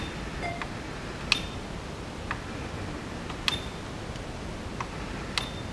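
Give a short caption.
Push-button clicks on a Sony DSX-A510KIT car head unit as its FM tuner is stepped through frequencies.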